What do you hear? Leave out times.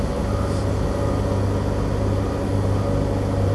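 Diesel engine running steadily with a deep, even drone.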